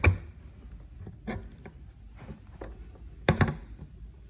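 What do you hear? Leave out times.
Metal knocks and clacks of an e-bike hub motor being assembled by hand.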